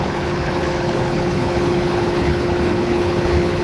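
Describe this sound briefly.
Kubota M8200 tractor's four-cylinder diesel engine running at a steady speed as the loader tractor drives, its note holding one pitch throughout.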